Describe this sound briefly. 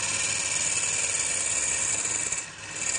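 Wood lathe running with a steady motor hum while a steel chisel cuts into the spinning wooden cylinder, a loud hissing scrape.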